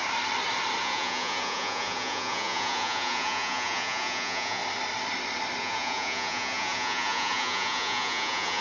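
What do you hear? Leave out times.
Hand-held hair dryer blowing steadily over a sheet of paper. Its sound swells slightly now and then as it is moved across the sheet.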